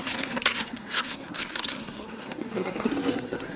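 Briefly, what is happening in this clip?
Raw basmati rice being poured into a large pot of boiling stock: a continuous rushing hiss of grains with many small sharp clicks and splashes.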